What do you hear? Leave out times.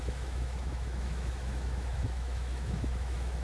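Road noise inside a moving car's cabin.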